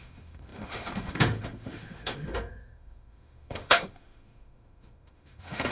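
Rusty tools and loose metal scrap being picked up and shifted in a junk pile: scattered clinks and knocks, with one sharp clank about three and a half seconds in and a longer scrape near the end.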